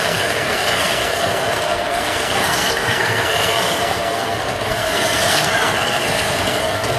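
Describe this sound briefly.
O scale Lionel CSX diesel train rolling past on three-rail track, with small electric motors whirring steadily from 1:43 Carrera Go slot cars lapping their track.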